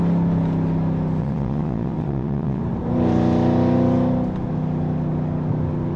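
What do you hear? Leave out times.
Stage 2 tuned Audi RS6's twin-turbo 4.0-litre V8 with a Milltek exhaust, heard from inside the cabin under hard acceleration.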